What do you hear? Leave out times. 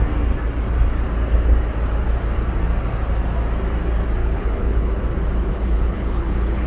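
Street traffic: a steady rumble of cars on the road.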